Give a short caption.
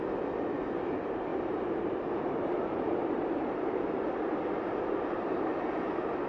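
Long container freight train passing at speed: a steady noise of wagon wheels running on the rails, constant in loudness throughout.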